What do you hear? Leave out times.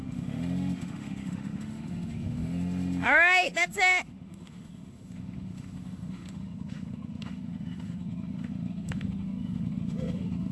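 Suzuki LT50 quad's small two-stroke engine running as it is ridden, its pitch wavering up and down with the throttle.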